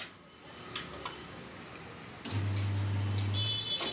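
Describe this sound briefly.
Automatic tyre-changing machine working a motorcycle tyre: sharp metal clanks of tools against the wheel rim.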